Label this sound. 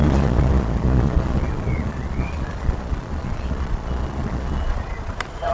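RC plane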